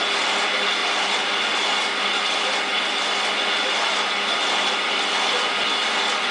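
Flexographic bag printing machine running: a loud, steady mechanical noise with a low hum and a high whine held over it.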